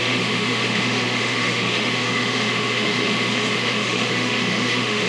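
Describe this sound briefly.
Aquarium pump and rising streams of air bubbles: a steady low hum under an even watery hiss.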